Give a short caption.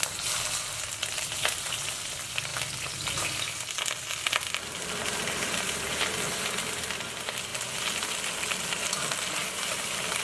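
Chicken pieces searing in hot oil in a stainless steel wok.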